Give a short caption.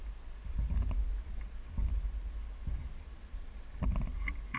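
Air rushing over a GoPro's microphone as it rides a spinning ceiling fan blade.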